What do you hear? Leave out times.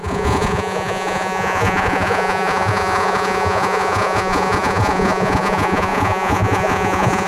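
Bobcat 773 skid-steer loader's diesel engine running steadily as it works gravel. The sound breaks off sharply several times, and the later stretches are quieter and noisier.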